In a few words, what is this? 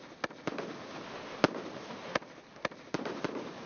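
firework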